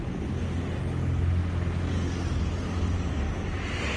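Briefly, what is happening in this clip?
Road traffic: a steady low rumble of passing vehicles.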